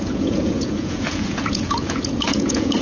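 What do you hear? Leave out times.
Irregular wet drips and clicks over a steady low drone.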